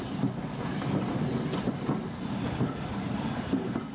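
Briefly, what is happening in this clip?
Steam train on a heritage line: the train running with steam hiss and rail noise.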